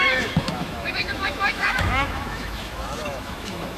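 Voices shouting and calling around a youth football pitch, in the first half or so, then quieter. A single sharp thud comes about half a second in.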